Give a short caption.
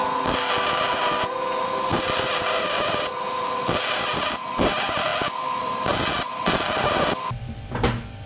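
MIG welding arc crackling and sputtering in several runs with short pauses as steel suspension link tubes are welded back together.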